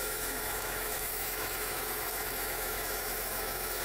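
Wet 600-grit abrasive pad rubbing on a CA-glue-finished pen blank spinning on a wood lathe: a steady, soft hiss over the lathe's low running hum.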